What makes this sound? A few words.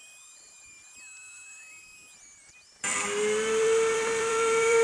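rotary tool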